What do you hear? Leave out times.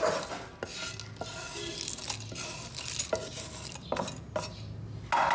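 Electric mixer grinder's stainless-steel jar grinding whole green cardamom and spices into chai masala powder.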